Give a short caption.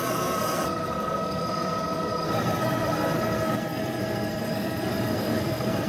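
Helicopter turbine whine and rotor noise, running steadily.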